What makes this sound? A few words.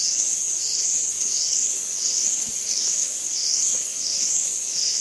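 insects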